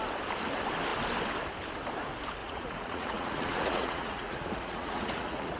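Small sea waves washing onto a sandy beach: a steady rush of surf.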